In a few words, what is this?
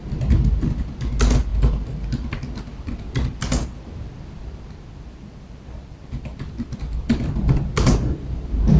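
stylus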